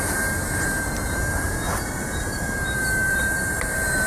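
Small RC helicopter flying overhead: a steady high whine from its electric motors and rotors, wavering slightly in pitch. A single sharp click comes near the end.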